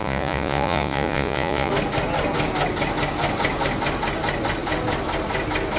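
Slow-running diesel engine of a historic working narrowboat passing close by, with a steady, even beat of about four or five pulses a second.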